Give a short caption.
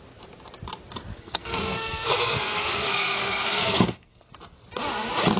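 Power drill driving a screw into a pop-in electrical box.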